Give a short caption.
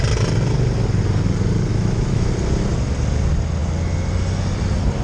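Wind rushing over the microphone of a camera riding on a moving motorcycle.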